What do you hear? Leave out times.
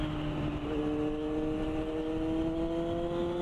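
Kawasaki Z900's inline-four engine running at road speed, heard from the rider's seat over heavy wind noise.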